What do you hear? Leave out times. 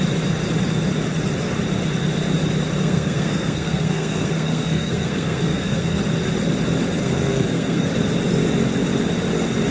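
Steady rushing of fast-flowing stream water beneath a bridge, even and unbroken, with a thin high steady tone running over it.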